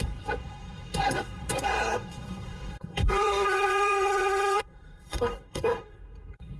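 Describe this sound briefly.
A string of car horns from different cars, one after another.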